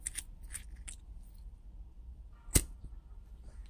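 Small metallic clicks and ticks as a mini keychain kerosene lighter is handled and its screw cap taken off. Just under three seconds in comes one sharp, much louder click as the lighter is lit.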